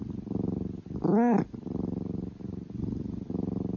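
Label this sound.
cat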